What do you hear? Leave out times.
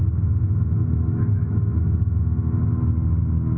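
Single-engine light aircraft's engine and propeller at takeoff power, heard from inside the cockpit: a loud, steady drone that holds the same pitch through the takeoff roll and climb-out.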